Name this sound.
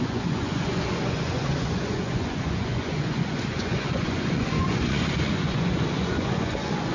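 street traffic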